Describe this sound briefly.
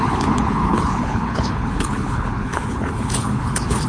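A car driving past on the road and moving away.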